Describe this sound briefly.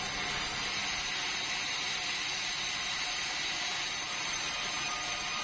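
Sawmill band saw running steadily as boards of red meranti are fed through the blade.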